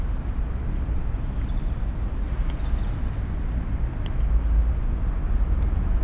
Soundscapes > Urban
City of Ghent 1
Soundscape of the city of Ghent. December 2025. Recorded with Stogie microphones in a Zoom F3.
city, belgium, ambiance, ghent